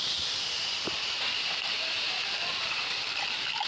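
Water sloshing and splashing in a plastic bucket as a puppy is bathed in it, with a few quick splashes near the end over a steady high hiss.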